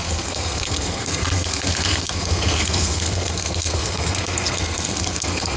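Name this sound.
wood fire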